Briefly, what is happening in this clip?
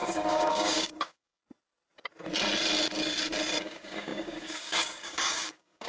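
Wood lathe running while a hand-held turning tool cuts a spinning pink ivory blank: a steady hum under the hiss and scrape of the cut.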